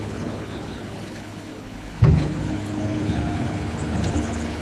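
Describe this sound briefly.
Compact wheel loader's diesel engine running under load while pushing and lifting snow.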